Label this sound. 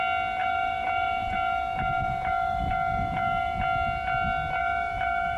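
crossing bell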